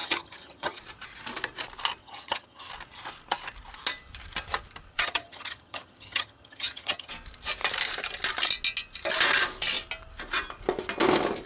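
Tin snips cutting corrugated sheet metal: an irregular run of sharp metallic snips and crunches as the blades bite through the ribbed sheet, with louder scraping, crunching stretches about seven and a half and ten and a half seconds in.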